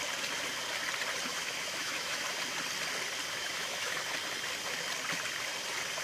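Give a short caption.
A small mountain stream spilling over rocks in a low cascade into a shallow pool: a steady splashing rush of running water.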